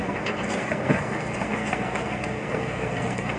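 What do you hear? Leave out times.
Kobelco SK50P mini excavator's diesel engine running steadily.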